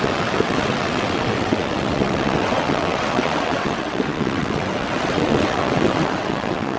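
Small sea waves breaking and washing up a stony beach, a steady surf wash, with wind buffeting the microphone.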